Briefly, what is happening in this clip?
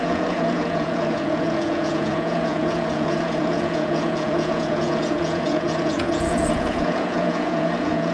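Metal lathe running, its chuck spinning and coolant flowing as it machines a part, giving a steady machine hum with a constant tone.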